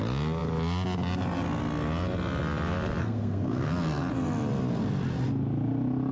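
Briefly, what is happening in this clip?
Sport motorcycle engine held at high revs.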